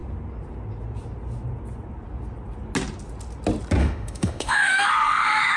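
A few sharp knocks as a tee-ball bat is swung at the ball on a batting tee, the loudest about three and a half seconds in as the bat strikes. Right after, a child lets out a long, high-pitched scream.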